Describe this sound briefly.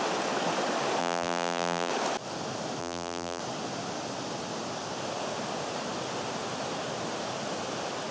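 Mountain stream rushing over rocks and small cascades.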